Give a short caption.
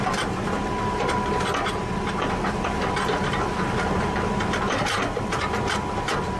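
Fendt tractor running steadily while creeping forward slowly with a grain-bag extractor in tow, a constant high whine over the engine hum. Scattered clicks and knocks run through it.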